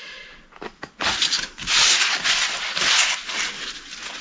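Stiff beeswax-waxed cotton fabric rustling and crinkling as it is handled and folded, loudest from about one to three and a half seconds in.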